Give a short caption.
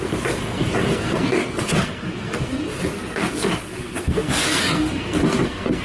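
Cardboard shipping box being opened by hand: flaps folded back and cardboard rustling and knocking irregularly.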